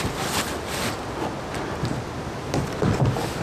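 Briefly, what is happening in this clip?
Stiff corrugated cardboard panels of a Kartent cardboard tent being pushed, flexed and slotted together by hand.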